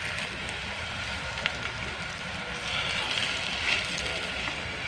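Colenak patties of mashed fermented cassava sizzling steadily in butter in a nonstick pan, with a few faint clicks as a fork turns them.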